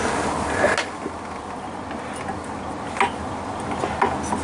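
Three short sharp clicks: one about half a second in, the loudest a little past halfway, and one more a second later. They come from a hand touching and shifting the metal parts of a Lister D engine.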